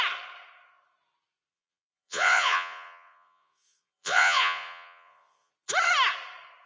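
A man's voice on a microphone giving four short, forceful breathy cries, each falling in pitch and ringing out in the hall's echo before the next.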